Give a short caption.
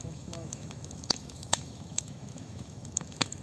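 Wood fire crackling, with sharp irregular pops over a low steady hiss.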